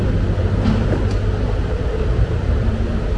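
Steady room noise in a hall during a pause in speech: a constant low hum under a faint hiss.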